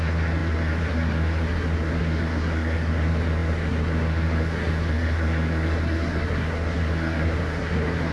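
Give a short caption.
Steady low machine hum under an even rushing noise, unchanging throughout.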